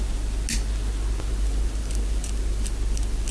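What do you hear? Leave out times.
Plastic model-kit parts being snipped off the runner with hobby side-cutter nippers.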